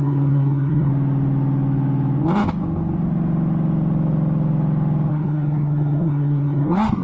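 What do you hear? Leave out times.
Shelby GT350's 5.2-litre flat-plane-crank V8, with long-tube headers and its exhaust valves open, heard right at the tailpipe, running loud under light driving, its pitch rising and falling with throttle and gear changes. A few sharp exhaust pops break through: the engine is backfiring.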